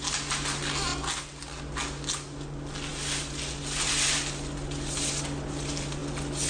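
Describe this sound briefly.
Lemongrass stalks rustling and scraping on a plastic cutting board as dead leaves are cleaned off them by hand, in many short irregular strokes.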